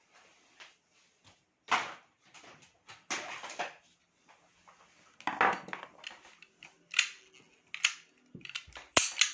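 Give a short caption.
Irregular sharp metallic clicks, clacks and taps from a Kimar pistol being worked on with a screwdriver and pliers, a couple of them ringing briefly. The work is to free a round clogged in the pistol.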